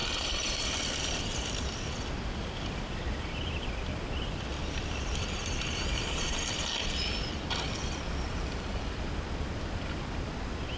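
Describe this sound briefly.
Arrma Senton 4x4 brushed RC short course truck on a 2S LiPo: the electric motor and drivetrain whine.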